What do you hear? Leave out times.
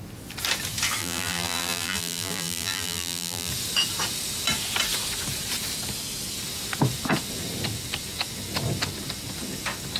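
Breakfast-table sounds.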